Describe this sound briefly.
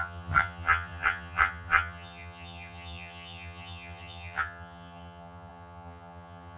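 Wild turkeys gobbling at close range: loud runs of sharp notes.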